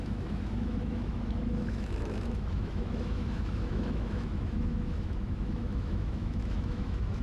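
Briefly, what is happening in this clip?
A sailboat's inboard diesel engine running steadily while motorsailing, a low steady drone, under wind noise on the microphone and water washing past the hull.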